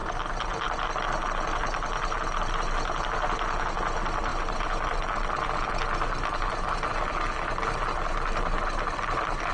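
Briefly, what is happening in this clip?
Handmade popsicle-stick model drive running on 12 V DC: hand-wound coil electric motors turning wooden-and-plastic reduction gears, flywheels and a propeller, making a steady, rapid mechanical clatter with a low hum underneath.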